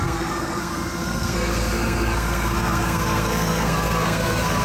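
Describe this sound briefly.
A motor engine running steadily, its pitch wavering slightly.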